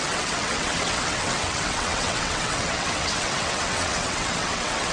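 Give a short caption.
Heavy rain pouring steadily: an even, unbroken hiss of drops falling on the patio tiles and the lawn.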